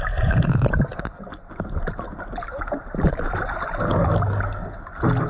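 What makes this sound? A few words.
swimming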